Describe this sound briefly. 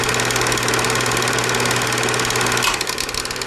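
Cine projector running: a steady mechanical hum and whir.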